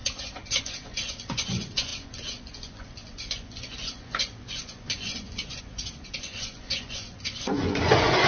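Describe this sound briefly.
Potatoes being peeled by hand: a quiet run of short, irregular scraping clicks from the blade on the potato skin.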